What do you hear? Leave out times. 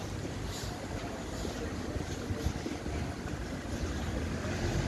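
Low rumble of wind buffeting the microphone over street traffic noise.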